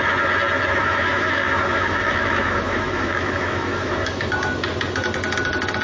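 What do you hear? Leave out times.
Fixed-odds betting terminal playing its roulette spin sound through the machine's speaker.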